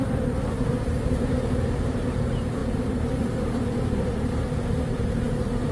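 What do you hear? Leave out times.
A honey bee swarm of about ten pounds humming steadily, the clustered bees freshly dropped onto the top bars of a hive box.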